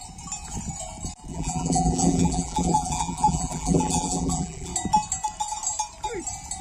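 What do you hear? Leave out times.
A small metal bell on a donkey's neck strap jingles and clanks irregularly as the donkey eats greens from a hand. Low, uneven thumps and rustles run beneath it.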